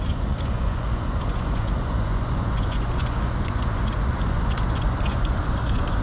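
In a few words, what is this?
fishing lure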